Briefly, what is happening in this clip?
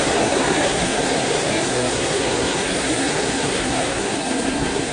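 Passenger train running at speed, heard at an open carriage window: a steady rush of wind and wheel-on-rail noise.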